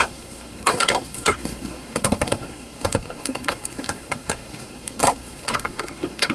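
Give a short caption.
Irregular sharp clicks, taps and light clatter of a screwdriver and fingers working on a plastic power-supply case as its screws come out and the case is pried open.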